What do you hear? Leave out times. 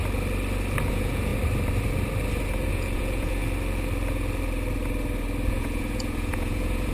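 Motorcycle engine running steadily at low speed, heard from a camera mounted on the bike.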